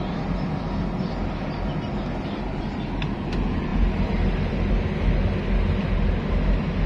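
Steady low rumble of a ship's engine heard on deck, with an even hiss over it; two faint clicks about three seconds in.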